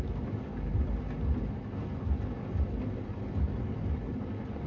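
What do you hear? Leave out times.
Samsung front-loading washing machine drum rumbling and humming as it speeds up from tumbling the wet load into a spin.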